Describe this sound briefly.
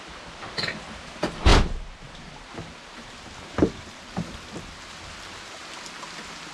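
Steady rain falling, broken by knocks and thumps.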